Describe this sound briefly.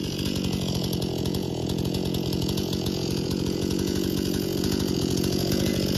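Stihl MS 261 C-M two-stroke chainsaw cutting a downed white pine log. The engine revs up and its pitch sags and recovers as the chain bites into the wood.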